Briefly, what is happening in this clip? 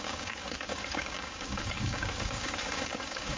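Hail and rain pattering steadily: a dense hiss of many small ticks from falling hailstones striking the wet trampoline mat.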